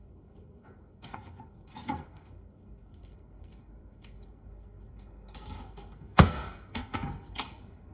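A few sharp knocks and thumps, the loudest about six and a half seconds in with a quick cluster after it: garlic cloves being crushed flat to loosen their skins.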